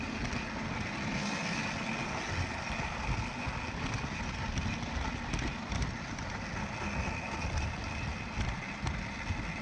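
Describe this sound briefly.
Lionel Standard Gauge model train running along its track right under the camera: a steady rumble of the wheels and motor with rapid clicking from the wheels on the rails.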